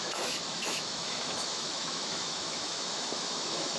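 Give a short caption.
Steady outdoor chorus of crickets or similar insects.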